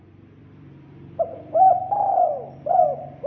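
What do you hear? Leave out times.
Spotted dove cooing.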